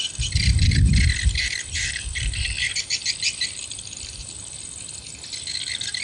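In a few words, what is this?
birds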